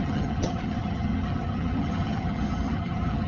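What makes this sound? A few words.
hum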